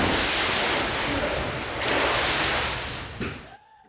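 Ocean surf: waves washing in with two swells of rushing water, then fading out near the end.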